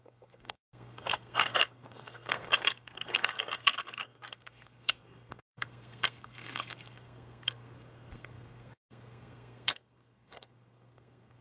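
Wooden toy engine and wagon clattering and knocking against each other and the wooden track as they are handled and tipped over, a run of quick clicks and taps. Near the end, two single clicks over a faint steady hum.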